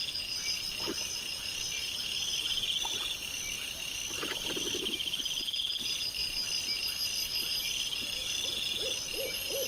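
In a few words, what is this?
insects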